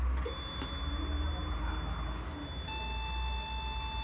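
Add-on safety alarm in a forklift cab sounding a steady, high-pitched buzzer tone that comes on about two and a half seconds in, after the ignition key is switched on, over a low steady hum: the warning that the seat belt is not fastened.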